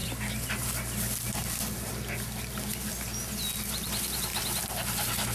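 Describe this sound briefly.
Dachshund panting, with light scuffling and a few sharp clicks from puppies wrestling; a faint steady low hum runs underneath.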